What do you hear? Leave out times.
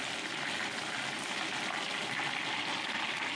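Battered razorfish pieces deep-frying in hot oil, a steady sizzle with fine crackling.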